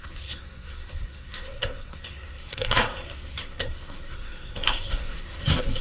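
Scattered light clicks and knocks, a few seconds apart, the loudest about three seconds in: hand tools and gear being handled at the foot of a ladder.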